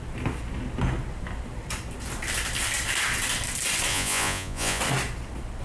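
Upper Deck Series 2 hockey card pack wrapper being torn open and crinkled: a run of sharp, irregular crackling rustles lasting about three seconds, starting around one and a half seconds in, after a couple of soft taps.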